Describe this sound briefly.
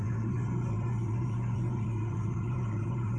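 Tractor diesel engine running steadily as the tractor drives along, heard close up from the driver's seat, with a strong, even low hum.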